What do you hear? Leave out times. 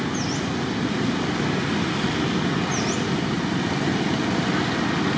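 Steady low outdoor rumble, like distant traffic.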